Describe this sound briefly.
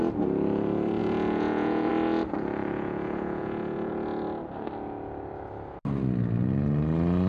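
A sportbike engine accelerating hard, its note climbing and breaking at each upshift.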